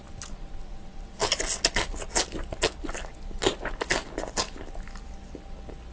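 Wet crunching and chewing of mouthfuls of napa cabbage kimchi and rice. A dense run of crunches starts about a second in, followed by steady chewing strokes a few per second and one loud crunch near the end.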